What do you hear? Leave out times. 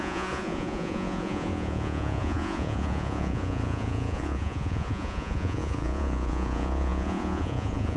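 Yamaha YFZ450R quad's single-cylinder four-stroke engine, loud and close, revving up and falling back over and over as the throttle is worked between corners, with occasional knocks from the machine over rough ground.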